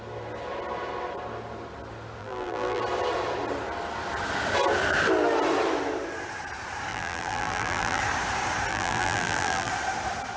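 Amtrak passenger train's horn sounding as it approaches at speed: two shorter blasts, then a louder, longer one whose pitch drops as the train passes. The rush and wheel noise of the cars going by at speed follows.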